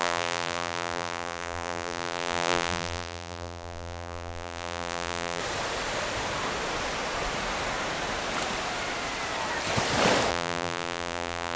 Shimen, New Taipei City - Summer beach
桃園縣 (Taoyuan County), 中華民國, 25 June 2012, ~13:00